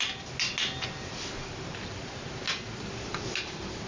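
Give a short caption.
Sharp metallic clicks and clinks of a torque wrench and socket on the oil pump's mounting bolts as they are torqued down.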